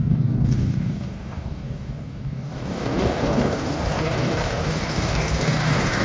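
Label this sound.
car engine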